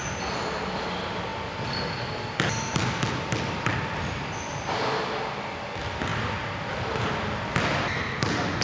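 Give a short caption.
A basketball being dribbled on a hardwood gym floor, a run of repeated bounces, with a few brief high sneaker squeaks scattered through.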